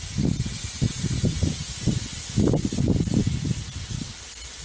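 Aerosol can of grey primer spraying in one long steady hiss that cuts off right at the end. Wind buffets the microphone underneath it.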